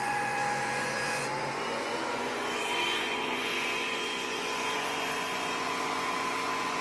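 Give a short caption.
Benchtop thickness planer switched on.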